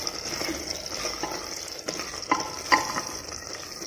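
A spoon stirring chicken and potato masala in a metal pressure cooker, scraping and clicking against the pot, the loudest knocks about two and a half and three seconds in, over a steady sizzle of the masala frying.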